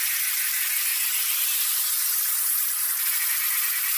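Steady, harsh high-pitched noise like heavily distorted static, with no clear tone or beat.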